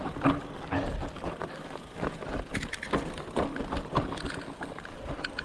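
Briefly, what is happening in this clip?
Votec 29er mountain bike rattling over a rough trail: continuous tyre noise with many quick, irregular knocks and clatters from the bike.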